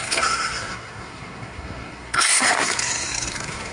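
Brushless electric RC car motors whining in bursts of throttle: a brief burst just after the start, then a louder one about two and a half seconds in whose pitch rises and falls.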